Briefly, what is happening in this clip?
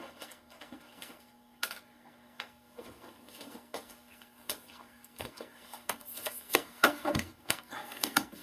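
Scattered light taps, clicks and rustles of craft supplies being handled on a desk, over a faint steady hum.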